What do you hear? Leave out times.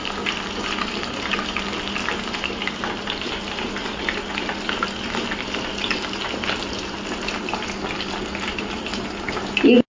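Chicken kebab pieces deep-frying in hot oil: a steady crackling sizzle full of small pops.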